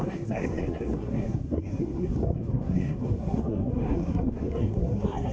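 Steady, heavy wind noise on the microphone, with people's voices talking and calling indistinctly over it.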